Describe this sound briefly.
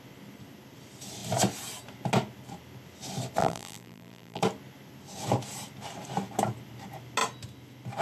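Chef's knife cutting through lemons and knocking down onto a plastic cutting board, in irregular single chops with gaps between them, some with a short scraping sound.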